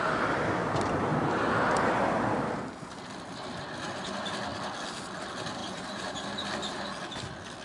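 Outdoor vehicle noise at a boat slipway. A loud rushing noise for about three seconds cuts off suddenly, followed by quieter engine noise with a few short high chirps.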